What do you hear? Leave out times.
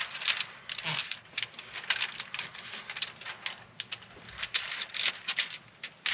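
Thin plastic window-tint film crackling and rustling in many short, irregular crackles as hands press and smooth it onto wet glass. A faint steady high insect trill goes on behind it.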